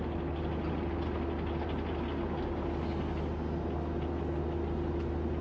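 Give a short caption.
Heavy engine running at a constant speed with a deep, steady drone, with brief clatters and scrapes now and then.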